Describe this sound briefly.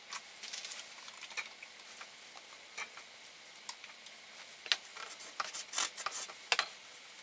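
Cloth rag rubbing and wiping inside a throttle body bore and around its butterfly valve, cleaning off carbon deposits: a string of irregular short scuffs and faint clicks.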